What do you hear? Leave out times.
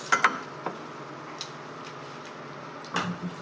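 Metal spoon and fork clinking and scraping against a plate and a ceramic bowl during a meal, in scattered irregular taps, over a steady low background hum.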